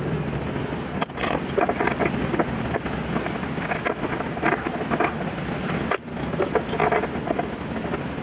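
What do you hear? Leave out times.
Irregular metallic clicks and taps of a wrench working the nut on a car battery's hold-down clamp as it is tightened, over a steady low background rumble.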